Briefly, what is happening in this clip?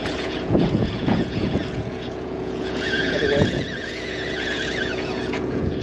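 Sportfishing boat's engine humming steadily.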